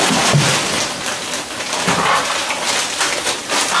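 Clear plastic bag wrapped around a heavy metal exhaust fan crinkling and rustling as the fan is lifted out of a cardboard box and handled, with a thud about half a second in.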